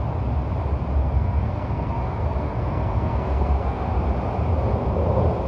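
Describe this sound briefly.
MTR Tung Chung line A-train EMU running at speed, heard from inside the car: a steady rumble of wheels on rail and running gear.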